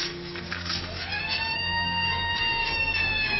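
A long, high wail rises quickly about a second in, holds steady, then slowly sinks. A few faint clicks come before it.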